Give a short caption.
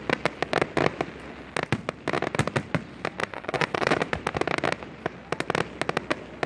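Fireworks display: a rapid, dense barrage of bangs from bursting aerial shells.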